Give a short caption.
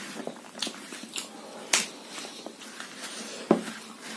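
Close-up eating sounds: a man chewing and smacking his lips as he eats rice and curry by hand, with the soft squish of his fingers mixing rice on a banana leaf.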